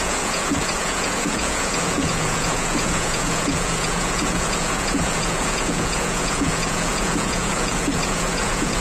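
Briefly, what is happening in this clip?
Heavy rain falling on a moving car's roof and windshield, heard from inside the cabin as a steady hiss over a low hum.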